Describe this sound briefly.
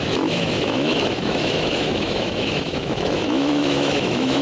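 Motocross bike engine heard close up from a camera on the bike, revving up and dropping back again and again as the rider works the throttle.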